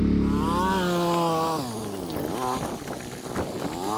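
Off-road vehicle engine revving, its pitch climbing and dropping in several swells.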